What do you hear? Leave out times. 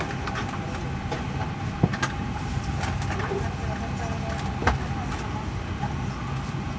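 Steady cabin rumble inside a Boeing 737-800 after landing.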